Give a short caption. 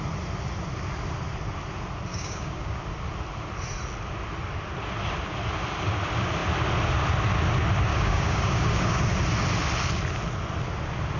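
Ocean waves breaking on a rocky shore, with wind rumbling on the microphone. The roar swells louder several times as the sets come in.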